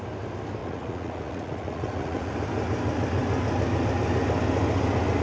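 Diesel locomotive's engine running with a steady low hum and rumble as it pulls slowly into the station, growing louder as it draws alongside.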